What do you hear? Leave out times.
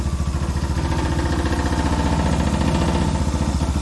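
Small go-kart engine running as the kart is driven over grass, a steady drone whose pitch rises and falls with the throttle a couple of times.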